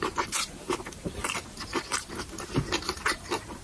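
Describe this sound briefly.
Close-miked chewing and crunching of food, with many sharp, irregular mouth clicks and smacks.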